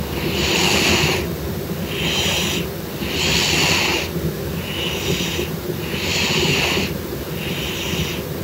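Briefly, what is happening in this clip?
A sleeping cat snoring softly.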